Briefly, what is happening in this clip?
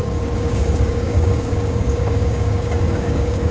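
Steady low drone of the schooner's engine, with a steady hum over it.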